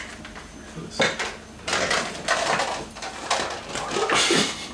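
Clicks, knocks and rustles of plastic being handled as a protein shake is made up: a powder tub, scoop and shaker bottle, with one sharp click about a second in.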